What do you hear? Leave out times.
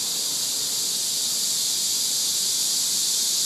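Chorus of cicadas in the tree canopy: a steady, high-pitched shrill drone.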